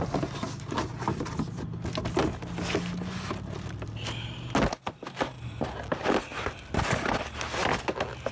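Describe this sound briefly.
Empty cardboard shoe boxes being stamped on and crushed underfoot: a long run of irregular crunches, creases and tearing cardboard.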